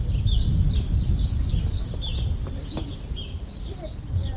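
Small birds chirping, a quick run of short high chirps several times a second, over a steady low rumble.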